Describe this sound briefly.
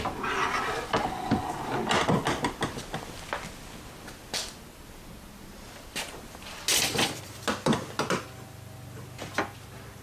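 Hands working a Milwaukee Packout plastic rolling tool chest and tools: scattered plastic clicks, knocks and sliding scrapes.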